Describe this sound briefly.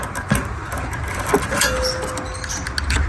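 Black-winged lovebirds making short, faint chirps among scattered clicks and taps, over a low steady hum.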